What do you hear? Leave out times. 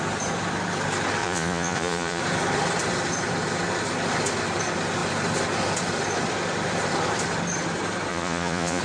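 Automatic alcohol pad packaging machine running steadily.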